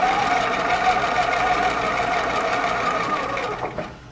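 Electric domestic sewing machine stitching a seam at a steady speed, then stopping about four seconds in.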